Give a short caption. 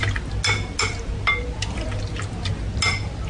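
A utensil stirring raw buffalo meat with garlic and seasoning in a ceramic bowl, mixing in the marinade: irregular sharp clicks and taps against the bowl, over a steady low hum.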